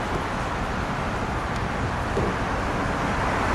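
Steady wash of city traffic on rain-wet roads, tyres hissing with a low rumble of engines underneath; one passing vehicle swells louder near the end.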